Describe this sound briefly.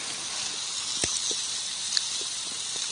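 Baklava sizzling in a small steel pan set on wood-fire embers, its syrup bubbling with a steady hiss and scattered small pops.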